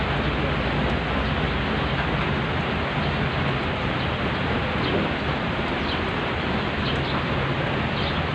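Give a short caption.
Steady rain falling on a dirt road with puddles and on the surrounding vegetation: an even hiss with scattered drop ticks.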